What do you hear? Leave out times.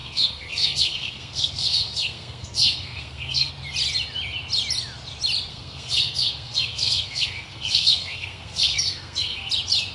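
A chorus of small birds chirping continuously, many rapid short chirps that each slide downward in pitch, over a low steady hum.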